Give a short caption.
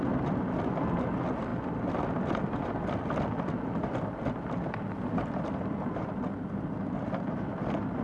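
Road and traffic noise heard from a moving electric bike: a steady rumble with many small clicks and rattles scattered through it.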